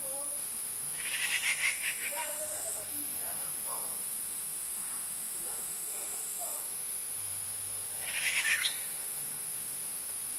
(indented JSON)
{
  "title": "545台灣南投縣埔里鎮成功里種瓜路113號 - 藏機閣的第一聲",
  "date": "2015-09-16 00:49:00",
  "description": "Dendrocitta formosae, Birds singing in the ground.",
  "latitude": "23.95",
  "longitude": "120.89",
  "altitude": "548",
  "timezone": "Asia/Taipei"
}